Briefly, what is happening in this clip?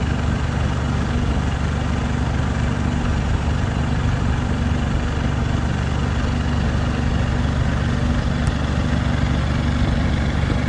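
An engine idling steadily: a constant low hum that holds the same pitch throughout.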